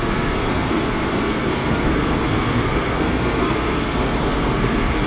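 Steady rushing noise of a flowing river, with wind buffeting the microphone.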